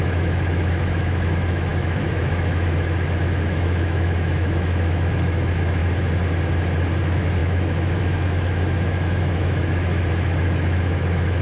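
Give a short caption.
Alishan Forest Railway train heard from the driver's cab.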